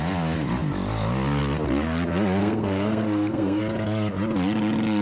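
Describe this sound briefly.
Dirt bike engine revving hard while climbing a steep hill, its pitch repeatedly rising and falling as the throttle is worked.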